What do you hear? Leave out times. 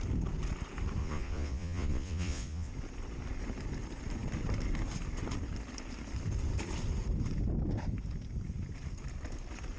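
Mountain bike tyres rumbling over a loose stony trail at speed, with the bike rattling and clattering over rocks in frequent sharp knocks, and wind buffeting the microphone.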